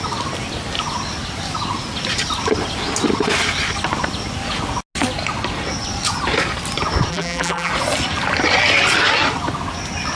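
Outdoor rural ambience with birds calling now and then, a few sharp clicks and taps, and a short stretch of rustling scraping about nine seconds in.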